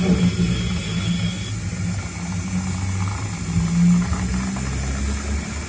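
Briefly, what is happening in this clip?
O gauge model steam tank locomotive running away along the track.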